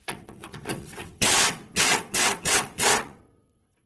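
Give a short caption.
Socket ratchet turning a threaded leaf-spring shackle pin.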